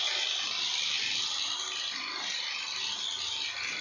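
Electric high-pressure washer spraying a jet of water onto a motorcycle, a steady hiss of spray, with the washer's motor and pump running under pressure.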